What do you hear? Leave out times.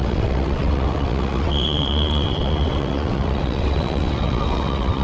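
Steady low outdoor rumble of wind and passing traffic.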